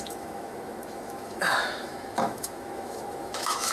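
A metal spoon knocking and clinking against a plastic measuring cup as apple pie filling is spooned out: a sharp knock about halfway through and a few quick clinks near the end. A short noisy burst comes about one and a half seconds in.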